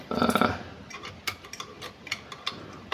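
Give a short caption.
Small screws being undone by hand inside the sheet-metal chassis of a radio transceiver: irregular small metallic clicks and ticks.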